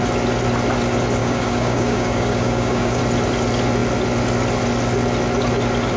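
Aquarium water bubbling and splashing at the surface from the air-lift tubes of sponge filters, steady throughout, over a low steady hum.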